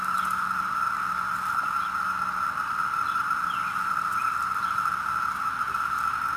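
Dense chorus of 17-year periodical cicadas: a steady, unbroken shrill.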